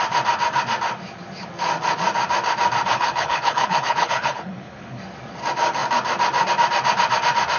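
Tecumseh engine valve being lapped into its seat with a suction-cup lapping stick twirled back and forth by hand: a rapid, rhythmic gritty grinding with a steady ringing tone. It stops twice briefly, about one and a half and four and a half seconds in, as the valve is lifted and set back down on the seat.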